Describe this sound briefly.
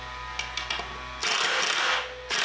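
DeWalt cordless impact driver driving Phillips screws into wooden boards in three short runs, its hammer mechanism rattling.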